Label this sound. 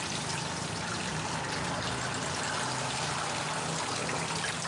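hose water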